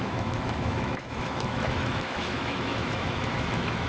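Steady low rumble of city background noise, like traffic far below, with a brief dip about a second in.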